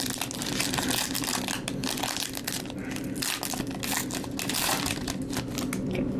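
Trading cards being handled and shuffled by hand: a dense run of crisp crackling and crinkling from the card stock and pack wrapper that thins out about five seconds in.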